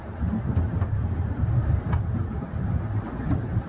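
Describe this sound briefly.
Scenic Railway carriage running on its steep track: a steady low rumble of the wheels on the rails.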